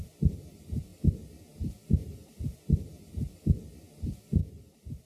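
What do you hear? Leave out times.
Heart sounds of a man with mild aortic regurgitation.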